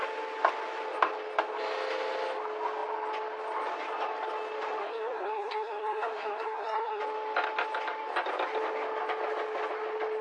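Banknote production machinery running: a steady mechanical hum with a constant tone, broken by sharp clicks about half a second in and a short run of clicks and clatter about seven and a half seconds in.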